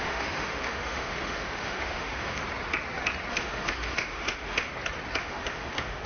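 Audience applause echoing in a gymnasium. About halfway through it thins out into a few sharp, even claps, about three a second.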